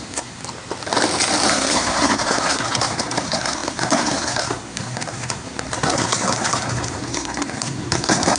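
Plastic snack packaging crinkling and rustling as it is handled, loudest for about three seconds from roughly a second in, with scattered sharp crackles.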